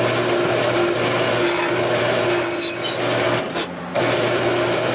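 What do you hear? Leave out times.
Drill press running with its 1/8-inch bit drilling a pilot hole through a brass butt cap: a steady motor hum with thin, wavering high squeals from the bit cutting the metal.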